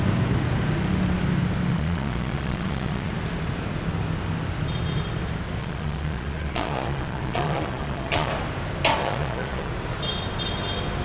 Soundscapes > Urban
Paco Park, Manila Philippines
A green refuge in the city where footsteps echo softly within circular walls. Paco Park, once a resting place turned into a serene park for reflection and rest. The blend of history and calm makes it a quiet escape from Manila’s rush. Specific sounds you can hear: student chatter, slight vehicle sounds, wind, birds, usual quiet park, and more.
Manila, Quiet-Ambience, Park, People, Field-Recording, Urban, Paco-Park, Vehicles